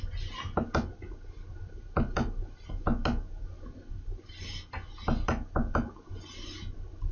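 Stylus tapping and scratching on the screen of an XP-Pen Artist 15.6 Pro pen display. Sharp taps, several in quick pairs, fall between short hissy pen strokes.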